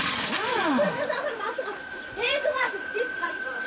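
Pneumatic impact wrench hammering briefly on a wheel nut at the start, its pitch falling as it spins down, followed by voices talking.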